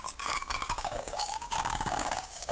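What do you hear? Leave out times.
Clear ice chunks being bitten and chewed.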